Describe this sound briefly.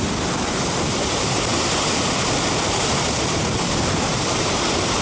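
Yosemite Falls rushing over the brink close by.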